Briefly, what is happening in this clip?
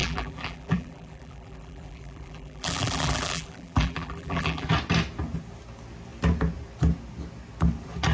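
A deck of oracle cards being riffle-shuffled by hand.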